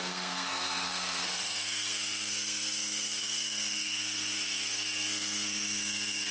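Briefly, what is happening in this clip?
Small handheld paint polisher running steadily against car paintwork, a continuous motor whir with a hiss.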